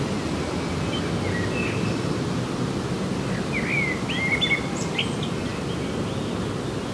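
Outdoor ambience: a steady low background rumble, with a few short bird chirps around the middle.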